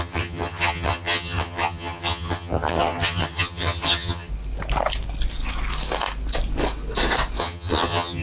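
Deep-fried enoki mushrooms being bitten and chewed: a dense, irregular run of crisp crunches.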